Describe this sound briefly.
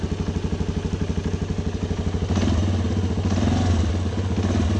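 Freshly rebuilt Yamaha Raptor 350 ATV's single-cylinder four-stroke engine running at a steady idle, on its first run since a complete rebuild.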